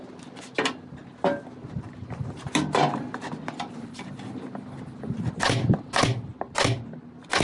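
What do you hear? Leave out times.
A long run of sharp clicks and knocks, irregularly spaced and sometimes in quick runs, from work on a plywood box.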